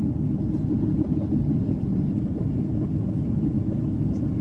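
Airliner cabin noise: a steady, low rumble of engines and airflow heard from inside the passenger cabin.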